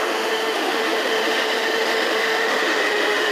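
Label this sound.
RC tank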